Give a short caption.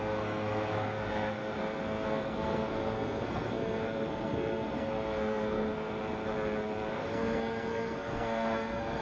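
Motor and propeller of a small R/C VersaWing flying wing running steadily, heard from a camera on board.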